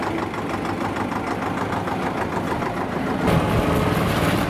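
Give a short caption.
Diesel tractor engine running at idle with an even, pulsing rhythm. The tractor tows a disinfectant tanker whose hose is spraying.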